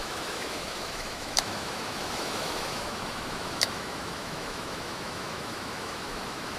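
Shallow creek riffle rushing steadily, with two sharp clicks about two seconds apart.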